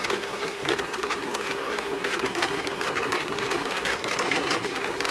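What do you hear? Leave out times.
Steady road and wind noise from a road bicycle riding on a concrete road, picked up by a saddle-mounted bike camera: a constant hum with many fine crackles and rattles from tyre and road vibration.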